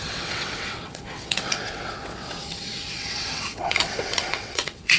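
Thin plastic film being peeled off the back of an instrument-cluster LCD glass panel by hand: faint rustling, then a few sharp crinkles and clicks near the end.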